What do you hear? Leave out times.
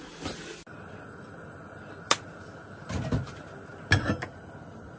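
A few sharp clicks and knocks.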